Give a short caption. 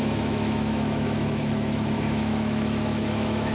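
Motorboat engine running steadily at cruising speed, with the rush of water from the wake beneath it.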